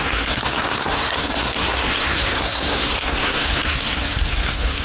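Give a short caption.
Bicycle tyres crunching and crackling over a gravel path.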